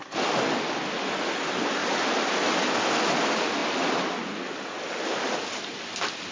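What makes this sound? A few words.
wind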